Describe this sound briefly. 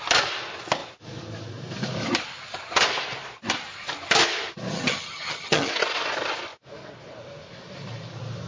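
Skateboard clattering and slapping on concrete steps and brick paving: many sharp knocks of the board hitting the ground and landing, with wheels rolling between them, over several attempts down a stair set. The sound stops abruptly a few times.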